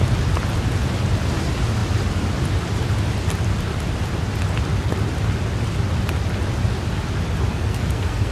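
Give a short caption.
Steady heavy rain falling on grass and foliage.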